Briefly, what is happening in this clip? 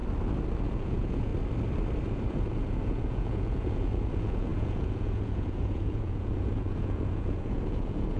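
Motorcycle being ridden at road speed, heard from the bike itself: a steady mix of engine running and rushing wind.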